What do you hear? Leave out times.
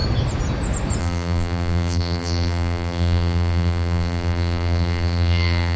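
Songbirds singing over a steady low background rumble.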